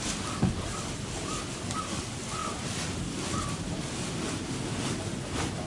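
Wild boar rooting with its snout through straw bedding, the straw rustling. A run of short, high peeps comes about twice a second and stops about three and a half seconds in.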